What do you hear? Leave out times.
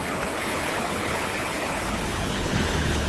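Steady rushing noise like flowing water.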